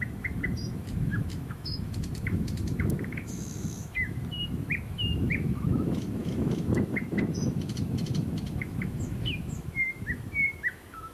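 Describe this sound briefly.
Small songbird giving many short chirps and quick sweeping call notes, scattered throughout, over a constant low rumble.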